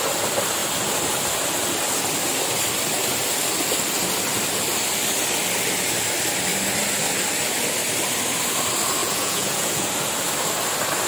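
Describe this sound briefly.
Small waterfalls pouring into a rock pool: a steady rush of falling water.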